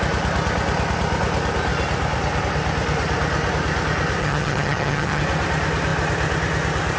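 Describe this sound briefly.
Engine of a mobile rice mill running steadily under load with a fast, even beat, driving the hulling and polishing machinery while paddy is fed into the hopper.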